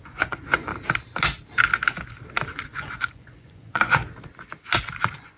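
Scattered small clicks and taps of a brushless RC motor and its mount being handled and pressed into a 1/10 RC car's plastic chassis, with two sharper knocks about one and a half and five seconds in.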